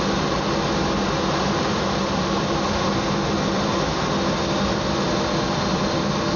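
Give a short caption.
Jet aircraft cockpit noise: engine and rushing airflow heard from inside the cockpit, an even loud hiss with steady humming tones beneath it and no change in pitch.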